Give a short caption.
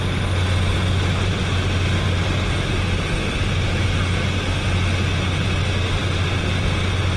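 De Havilland DHC-3 Otter turboprop's engine and propeller droning steadily in flight, heard inside the cabin: a strong low hum under an even rushing hiss.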